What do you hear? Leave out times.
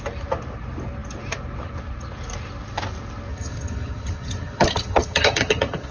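Scattered sharp clicks and taps of hand tools and brass fittings being worked at an air-conditioner condenser's service valves.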